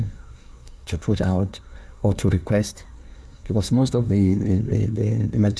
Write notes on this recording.
We are meeting the veteran broadcaster, 85-year-old Mavis Moyo in her home. The windows to the garden are all open. The fresh breeze is playing with the curtains, and the palm-trees outside… somewhere in the kitchen a tap is dripping… Mavis takes us through her story as a rural woman entering broadcasting profession. Her passion for the development of rural women made her the driving force of the Development Through Radio project in the 1980s; and this is what she describes for us here… Mavis Moyo, veteran broadcaster with ZBC Radio 4, founding member of Federation of African Media Women Zimbabwe (FAMWZ).